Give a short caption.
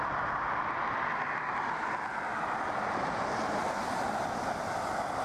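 Steady noise of traffic on a snow-covered interstate.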